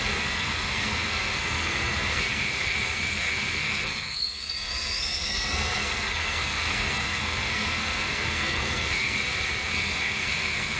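Jet engine running steadily on a test stand, a continuous noise with a faint high whine. About four and a half seconds in, the sound dips briefly and a high whine rises in pitch.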